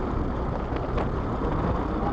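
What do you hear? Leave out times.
Small motorcycle engine running while riding over a rough dirt forest track, with a loud steady rumble and wind noise on the microphone.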